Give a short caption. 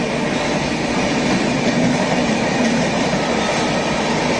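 New Delhi–Howrah Rajdhani Express passing at speed, its LHB coaches' wheels making a steady, loud rush and rumble on the rails as the rake goes by.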